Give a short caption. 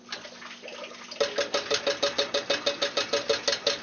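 A large can of baked beans being opened by hand: irregular clicks and metal knocks as the opener works around the rim.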